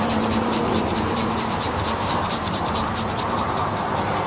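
Garlic clove being grated on a fine stainless-steel hand grater: quick, even rasping strokes, about four or five a second, that stop shortly before the end.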